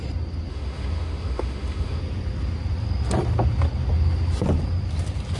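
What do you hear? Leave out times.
Rummaging through dumpster trash: cardboard boxes and plastic bottles knock and rustle as a gloved hand moves them.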